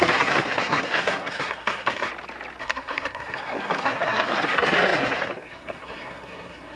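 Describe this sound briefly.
Horse-drawn wagon setting off.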